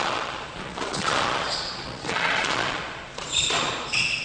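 Squash rally: the ball cracks off rackets and the walls about once a second, each hit echoing briefly around the glass-walled court. Short high squeaks of court shoes on the wooden floor come between the hits.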